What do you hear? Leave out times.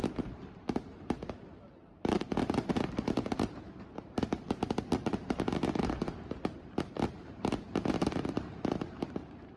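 Senatore Fireworks display firing.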